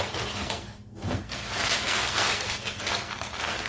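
Crumpled white packing paper crinkling and rustling as it is handled and unwrapped, in irregular bursts, with a short lull about a second in.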